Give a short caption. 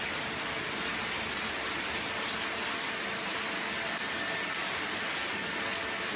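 Automatic open-end horizontal baler and its feed conveyor running: a loud, steady machine din with a hum.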